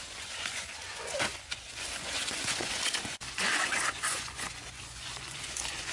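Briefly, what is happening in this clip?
Dry corn leaves and husks rustling and crinkling, with short tearing sounds, as young corn ears are handled and picked. The bursts come irregularly.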